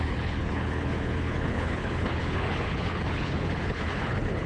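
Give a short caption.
Go-kart engine running hard, heard from the driver's seat, its pitch shifting a few times as the kart slows and speeds up around the track.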